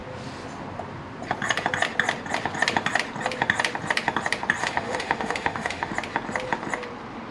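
Hand vacuum brake bleeder drawing fluid and air from a motorcycle rear brake caliper as the reservoir runs dry: a run of quick, sharp clicks, about four a second, starting a second in and lasting some five seconds.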